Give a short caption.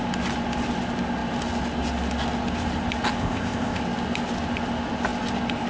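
Steady low hum in the room, with scattered light clicks and scrapes as hands work small metal parts: steel wires, a lead weight and a file.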